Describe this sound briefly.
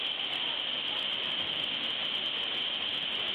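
Waterfall pouring into a pool: a loud, steady rushing that does not change.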